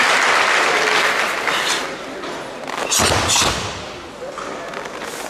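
Crowd applause dying away, then two sharp cracks about half a second apart from the three karateka's techniques performed in unison during a team kata.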